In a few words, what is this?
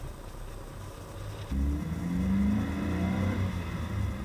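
car engine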